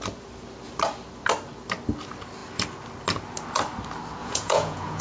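Homemade borax slime being pressed and poked with fingertips, giving a string of sharp, irregular clicks and little pops, about one every half second.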